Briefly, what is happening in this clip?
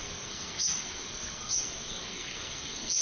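Outdoor ambience.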